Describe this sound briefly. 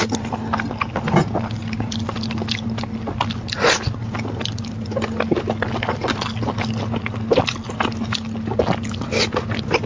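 Close-miked slurping and wet chewing of spicy noodles.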